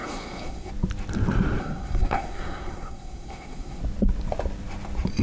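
A few scattered clicks and taps, typical of a computer mouse and keyboard being worked, over a faint steady hum.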